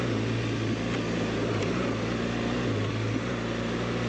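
BMW GS 1200's boxer-twin engine running at low, steady revs on a dirt trail, with small rises and dips as the throttle changes, over a rush of wind and tyre noise.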